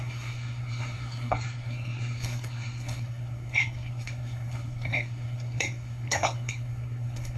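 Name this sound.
fork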